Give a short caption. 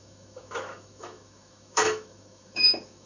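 Scattered clinks and knocks of small glass jars and a stainless steel wire basket being handled.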